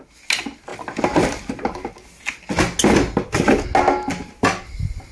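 Irregular plastic knocks, clicks and scraping as the condensate sump of an Alpha Intec 2 boiler is worked loose and pulled down out of the casing. The loudest knocks come about two and a half to three and a half seconds in.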